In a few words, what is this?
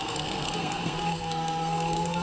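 stepper motor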